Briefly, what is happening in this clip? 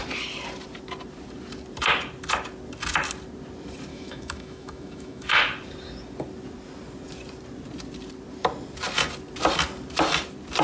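A chef's knife dicing an onion on a wooden cutting board.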